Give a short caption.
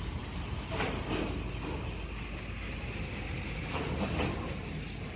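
Trucks driving off a ferry over its steel ramp and grated deck: a steady low engine rumble, broken several times by loud metallic clanks as the wheels cross the ramp plates.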